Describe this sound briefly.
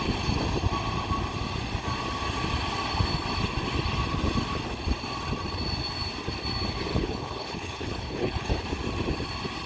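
Distant BNSF diesel locomotives of a freight train climbing the grade with helper units: a steady engine drone with faint steady high tones.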